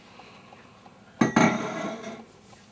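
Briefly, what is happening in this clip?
A brass oil lamp set down on a wooden table.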